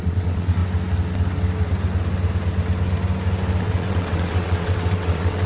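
Rice combine harvester's engine running steadily, a low even hum with a faint steady higher tone above it, fading in at the very start.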